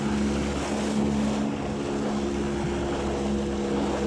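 Small motorboat's engine running at a steady speed as the boat moves over the water, with a constant rush of wind and water.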